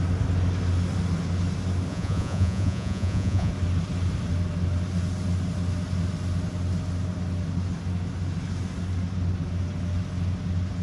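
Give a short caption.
Tracked rice combine harvester running steadily as it cuts ripe rice: a continuous low engine-and-machinery hum that slowly grows a little fainter.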